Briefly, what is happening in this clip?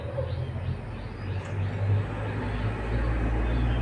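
Birds chirping.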